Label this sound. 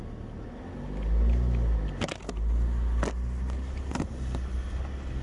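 4x4 vehicle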